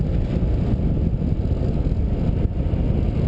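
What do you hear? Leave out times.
Wind and road noise rushing over the microphone of a camera riding on a moving vehicle.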